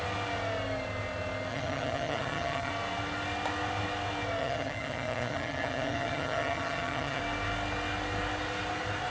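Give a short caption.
Electric meat grinder's motor running steadily under load as it forces stiff cheese dough through the mincing plate, a steady hum whose pitch dips briefly a couple of times.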